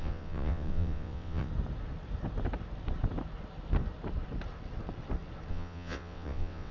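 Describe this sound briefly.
Wind buffeting a bicycle-mounted camera's microphone at about 25 mph, a heavy steady low rumble mixed with tyre and road noise. Irregular light clicks from the bike run through it.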